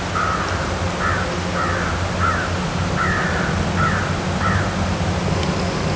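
An American crow cawing faintly, about seven caws in an even series, stopping about four and a half seconds in.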